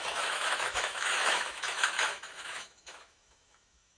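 A hand rummaging through lotto balls in a coin bag: the bag crinkles and rustles as the balls are stirred, then stops about three seconds in.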